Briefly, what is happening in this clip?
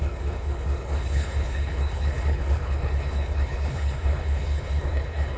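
Union Pacific train rolling past at close range: the trailing diesel locomotives and passenger cars, steel wheels on rail, with a heavy steady rumble.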